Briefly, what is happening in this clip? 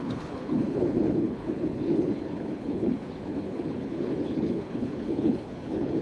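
Wind buffeting the microphone of a moving bicycle, a rough, uneven rumble mixed with tyre and road noise.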